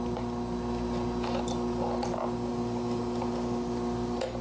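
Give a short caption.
Steady electrical hum, with a few small clicks and light rustling from hands working the kill-switch wires on the engine.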